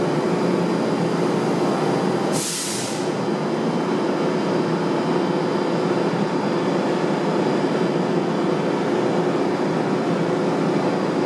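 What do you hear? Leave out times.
R46 subway train standing in the station, its onboard equipment giving a steady hum and whir with several constant tones.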